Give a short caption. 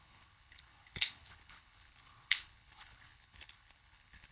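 Irregular sharp plastic clicks and taps from handling a battery-powered LED light-up letter sign.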